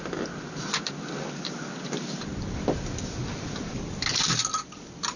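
Handling noise of scattered sharp clicks, with a short cluster of metallic rattles about four seconds in and two more clicks just after.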